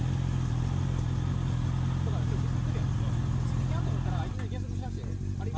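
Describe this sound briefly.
A motorcycle engine grows louder as the bike comes up close, with a couple of short surges.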